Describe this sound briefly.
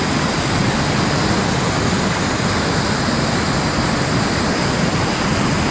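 Steady rush of river water pouring over a low concrete weir and churning white in the channel below.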